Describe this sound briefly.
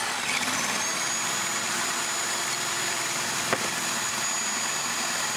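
Hammer drill with a half-inch masonry bit boring into a concrete wall, running steadily under load.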